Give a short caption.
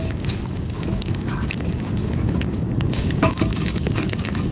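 Wood campfire burning, crackling with many sharp pops scattered through, a few of them louder.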